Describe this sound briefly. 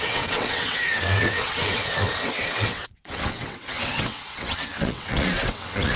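Corded rotary tool spinning a small wire wheel against rusty sheet steel, scrubbing off rust, with a high motor whine that wavers under load.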